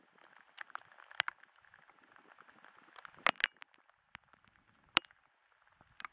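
Rain and small hailstones striking fabric close to the microphone: irregular sharp ticks over a faint steady hiss of rain, a few hitting louder about three and a half seconds in and again about five seconds in.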